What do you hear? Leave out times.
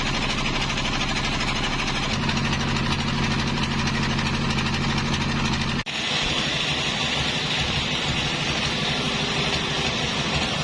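Band sawmill's drive machinery running steadily, a loud mechanical drone with a fast pulsing beat.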